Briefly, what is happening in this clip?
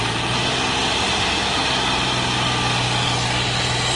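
John Deere 5210 tractor's three-cylinder diesel engine running steadily under load while pulling a subsoiler through hard, dry ground.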